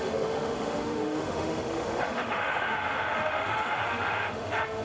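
Diesel railcar's engine running under power as the train pulls away, its pitch rising slowly. About midway a steady high tone sounds for about two seconds.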